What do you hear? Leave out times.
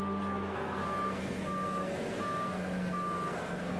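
Heavy vehicle engine running loudly in an underground mine tunnel, with its reversing alarm beeping repeatedly at an even pace throughout.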